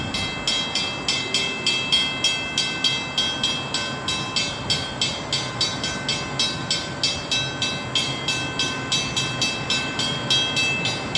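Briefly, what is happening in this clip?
Grade-crossing signal bell ringing steadily as steam locomotive No. 40, a 2-8-2 Mikado, approaches.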